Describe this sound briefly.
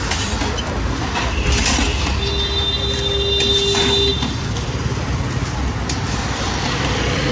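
Steady rumble of road traffic beside a street food stall, with a few short metallic clicks from a scoop and sieve working in a roasting wok.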